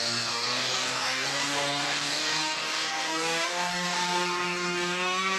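Turnigy CA 120-70 electric outrunner motor spinning a 30x10 Xoar propeller at high power: a loud propeller drone with a high electric whine over it, the pitch stepping up as the throttle is pushed toward full. About six seconds in the throttle is cut and the propeller winds down within a second, followed by a few clicks. At full throttle the owner judges that the speed controller is hitting its current limit.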